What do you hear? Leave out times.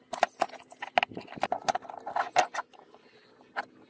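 Rusty metal parts of an old Feuerhand hurricane lantern rattling, clinking and scraping as it is handled and taken apart, with irregular sharp knocks.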